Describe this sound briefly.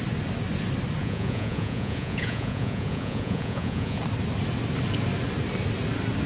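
Insects buzzing in one steady, unbroken high-pitched drone over a steady low background rumble.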